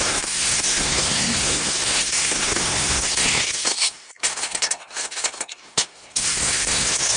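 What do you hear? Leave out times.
Angle grinder with an abrasive disc grinding the face of a steel plate cut from an old saw blade.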